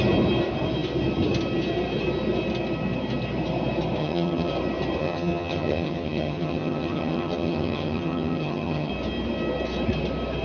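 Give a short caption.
Steady drone of a parked jet airliner's turbines, a high whine of several steady tones over a low rumble, with a few footsteps clanking on the metal boarding stairs.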